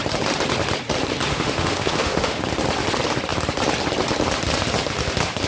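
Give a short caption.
Long runs of firecrackers laid out on the ground, bursting in a rapid, unbroken crackle of sharp bangs like machine-gun fire.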